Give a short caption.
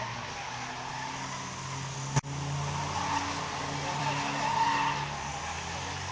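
Turbo-diesel Toyota Corolla drifting: the engine runs under throttle while the tyres skid across the tarmac.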